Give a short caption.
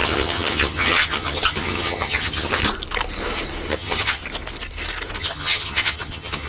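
Close-miked eating of crunchy hard-shell corn tacos.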